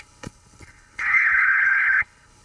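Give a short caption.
Emergency Alert System test broadcast.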